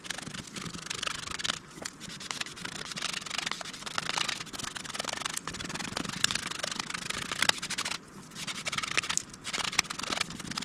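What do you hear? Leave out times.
Gloved hands and a plastic squeegee rubbing and smoothing epoxy-wet peel ply cloth over a fiberglassed foam plug: soft, irregular scraping and rustling with small clicks.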